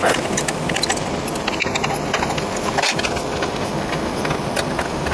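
A few faint, sharp metallic clicks and taps from a small laptop hard-drive mounting bracket and its tiny screws being unscrewed and handled, the clearest about one and a half and two and a half seconds in; otherwise near silence.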